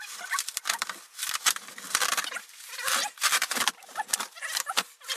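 Bubble wrap crinkling and tearing as it is cut and pulled away, played back sped up, so the sound comes as a quick, busy run of crackles.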